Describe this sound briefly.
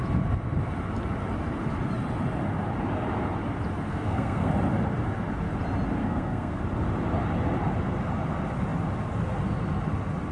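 Jet engines of a Boeing 777 freighter on final approach with gear down: a steady low rumble with a faint engine whine.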